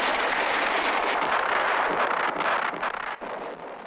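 Battle noise under war footage: a loud rushing rumble with a few sharp cracks, fading away over the last second.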